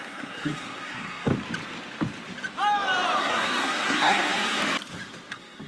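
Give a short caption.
Badminton rally.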